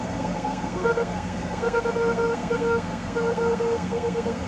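Morse code (CW) signal coming out of a Malahit-DSP receiver: a single tone of about 500 Hz keyed on and off in short and long elements, starting about half a second in. It sits over a steady hiss of band noise.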